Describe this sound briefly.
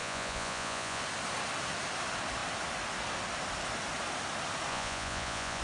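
Steady rushing outdoor noise.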